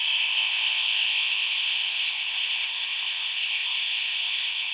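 Steady receiver static hissing from the speaker of a Quansheng UV-K6 handheld radio in upper-sideband mode as it is tuned up through the 10-meter band, with no signal coming through the noise.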